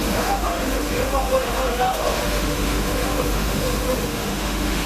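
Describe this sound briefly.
Electric motor spinning a polishing wheel, running with a steady hum, with the hiss of a steel cutlery piece pressed against the wheel's rim.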